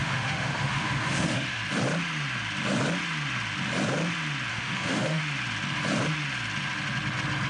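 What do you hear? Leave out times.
Nissan Laurel SGX (C130) straight-six on triple sidedraft carburettors idling.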